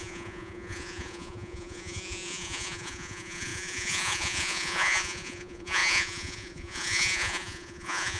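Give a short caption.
HBX Ratchet 1/18-scale 4x4 RC buggy's electric motor whining and tyres hissing on asphalt as it makes repeated high-speed passes, the pitch rising and falling with each pass.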